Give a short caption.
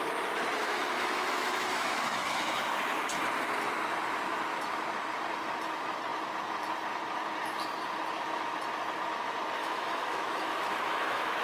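Scania hybrid bus standing at a stop with its machinery running: a steady hum with a thin steady tone.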